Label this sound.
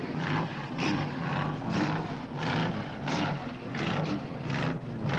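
race car engine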